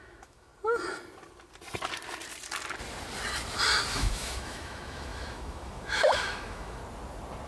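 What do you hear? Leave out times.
A woman's brief gasps and vocal noises with fabric rustling as she lies down and rolls on a thick quilted mattress, over a steady outdoor hiss.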